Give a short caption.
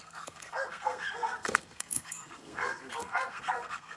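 Dog barking and yipping in play, in several bouts with short pauses between. Scattered sharp clicks and knocks run through it.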